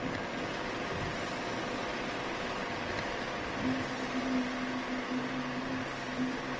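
Steady mechanical running noise with faint steady tones; a low hum comes in about four seconds in, joined by a lower one about a second later.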